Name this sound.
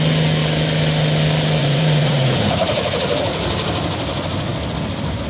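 tractor engine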